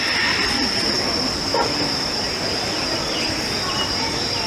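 Insects shrilling in a continuous, even, high-pitched trill.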